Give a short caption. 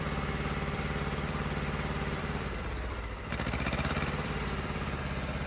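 Komatsu International 242 tractor's diesel engine running just after starting without glow-plug preheating. It runs steadily.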